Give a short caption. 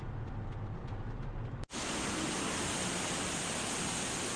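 Steady rushing noise of shelled corn pouring from a hopper-bottom grain trailer through the dump-pit grate.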